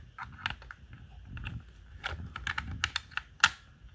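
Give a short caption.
Small irregular clicks and ticks of a hex key turning a screw into the plastic back case of a drone controller, drawing the case down.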